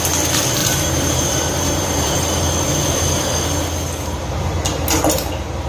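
Steady kitchen background hum, with soft rustling and light knocks as fresh spinach leaves are pressed into a stainless-steel pot. Near the end there are a few quick clicks, from paneer cubes being handled and dropped into water in the pot.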